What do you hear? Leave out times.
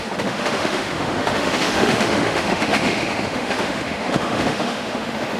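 Intermodal freight train rolling past, its steel wheels clattering over the rail joints in a steady run of clacks.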